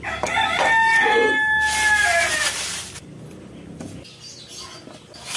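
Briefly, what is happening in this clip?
Kitchen prep sounds: a cleaver knocking on a plastic cutting board, water running in short spells, and pots and utensils clattering.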